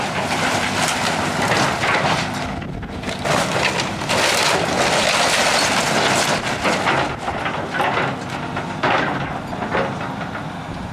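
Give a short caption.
Heavy construction equipment tearing down a house: the structure crunches and breaks apart in repeated loud bursts over the machine's steady engine.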